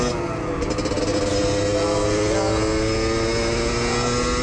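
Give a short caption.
Beta RR 50 enduro motorbike's 50cc two-stroke engine pulling under way.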